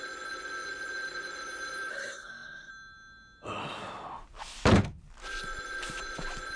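Wall telephone ringing twice, each ring a steady bell tone lasting two to three seconds, before it is answered. Between the rings, a short rush of noise and a loud thump about five seconds in.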